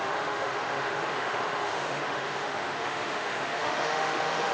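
Electric countertop blender running, mixing a cake batter with cocoa in its jug: a steady motor hum with whirring. The hum steps up in pitch about three and a half seconds in.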